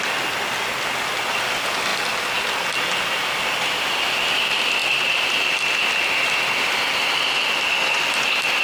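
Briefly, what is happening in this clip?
Model train running on the track: a steady whine from the diesel locomotive's motor and gearing.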